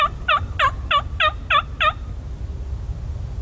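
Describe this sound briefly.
Turkey yelping.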